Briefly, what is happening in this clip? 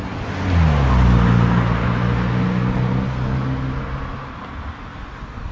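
A car driving past on the street.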